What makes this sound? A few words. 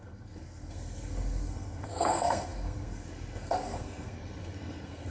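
knife chopping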